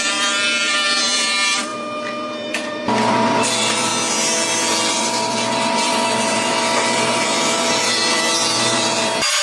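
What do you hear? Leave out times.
Woodworking power tools machining boards, heard as a series of short clips that change abruptly: a jointer's cutterhead whining as a board is pushed across it, and a table saw ripping a board lengthwise.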